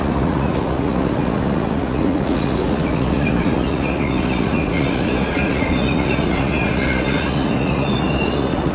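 Merseyrail third-rail electric multiple unit running slowly into the platform round a curve, with a steady low hum. From about two and a half seconds in, high wavering wheel squeal from the curve joins it, starting with a short hiss.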